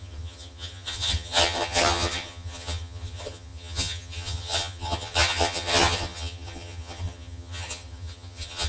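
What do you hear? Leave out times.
Foil trading-card pack wrappers crinkling and tearing as packs are ripped open by hand, in irregular bursts of crackle.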